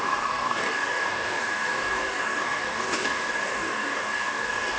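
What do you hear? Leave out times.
Comgrow Z1 Pro 20 W diode laser engraver running while it cuts a shape out of paper: a steady fan whir with a thin high whine from the laser head.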